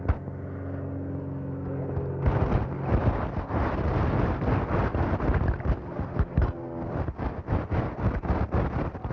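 Piston engines of a twin-engine propeller plane droning steadily. About two seconds in, a louder, dense rattling noise full of sharp clicks takes over.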